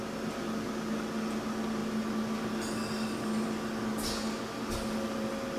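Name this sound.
machine hum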